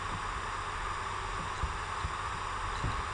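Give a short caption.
Steady background hiss and low hum of the recording microphone, with faint soft low thumps scattered through.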